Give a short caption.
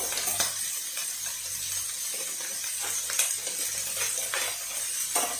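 Chopped onion and garlic frying in oil in a wok, a steady sizzle, with a few short clicks and rustles from a plastic packet being handled.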